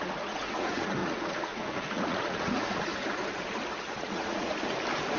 Fish weir and boat roll, Lübbenau, Germany - Water cascading down the fish weir
The fish weir allows fish to move up and down levels in small jumps, although I did not see this happening. Small boats and canoes must be manhandled up and down by dragging over the rollers. I did not see this either.
29 August, 16:03